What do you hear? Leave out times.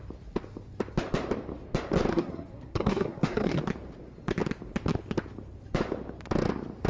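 Dia de los Muertos 100-shot XL aerial finale set firing: an irregular rapid string of shots and sharp bursting reports in clusters.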